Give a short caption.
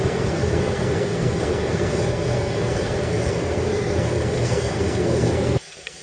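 Interior running noise of a Tatra tram travelling along its line: a steady rumble of wheels and running gear.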